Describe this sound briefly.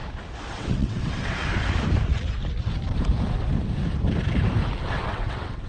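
Wind buffeting the microphone during a ski run.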